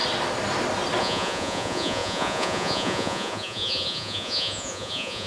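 Small birds chirping and twittering in quick repeated calls, with a sharp click right at the start.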